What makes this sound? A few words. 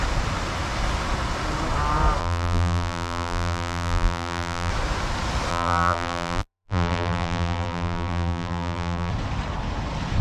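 goose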